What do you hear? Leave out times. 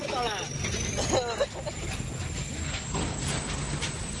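Tractor engine running steadily while driving on the road, mixed with heavy wind rush on the microphone.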